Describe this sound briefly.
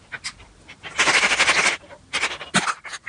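Hard plastic handling: a few light clicks of small plastic figurines set down.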